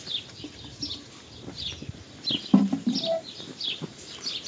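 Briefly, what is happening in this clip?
Many small birds chirping continuously in quick, high, overlapping chirps.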